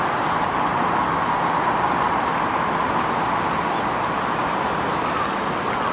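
Steady rushing outdoor background noise, with a crow starting to caw a couple of times near the end.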